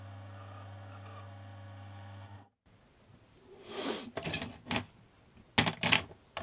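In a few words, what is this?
electrical hum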